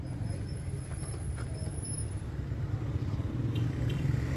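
Steady low rumble of motor-vehicle engines and street traffic. A faint high-pitched whine runs through the first couple of seconds.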